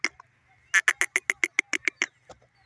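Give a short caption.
Grey francolin calling.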